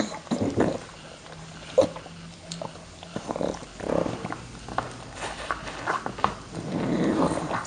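A pug chewing and gnawing a dried bull pizzle (bully stick): irregular crunching and clicking of teeth on the hard chew, with a louder low rumbling sound about seven seconds in.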